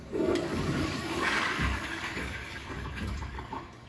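A toilet flushing: a loud rush of water that starts just after the beginning, peaks about halfway through and dies away toward the end.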